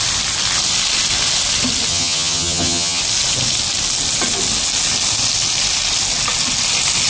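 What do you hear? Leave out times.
Spiced eggplant slices frying in hot oil in a pan: a steady, even sizzle.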